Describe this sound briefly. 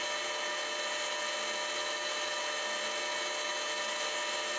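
Wood lathe running at steady speed with a high, even motor whine, spinning a cherry burl pen blank on a pen mandrel while a flat pad is held against the blank to finish it.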